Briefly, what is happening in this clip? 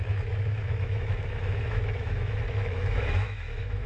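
Kawasaki 650SX stand-up jet ski's two-stroke engine running, heard through a camera mounted on the hull, with water splashing and slapping against it several times.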